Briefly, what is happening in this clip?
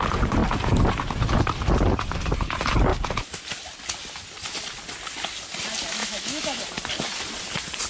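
Horses' hooves clip-clopping at a walk on a dirt and gravel track.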